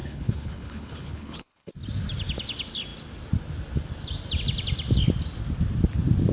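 A songbird singing three short, fast trilled phrases, a second or two apart, over a steady low rumble with scattered knocks on the microphone. The sound cuts out briefly about one and a half seconds in.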